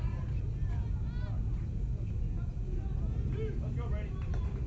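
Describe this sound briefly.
Indistinct voices of spectators and players chattering and calling out, none of it clear speech, over a steady low rumble.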